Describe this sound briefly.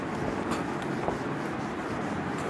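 Whiteboard eraser rubbing across a whiteboard, wiping off marker writing.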